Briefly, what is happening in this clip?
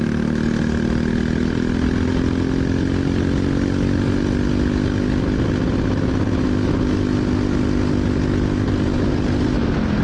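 Briggs & Stratton LO206 four-stroke single-cylinder kart engine at racing speed.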